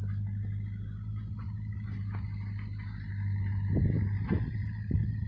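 A steady low hum, with four soft thumps about half a second apart in the second half: footsteps on snowy ground.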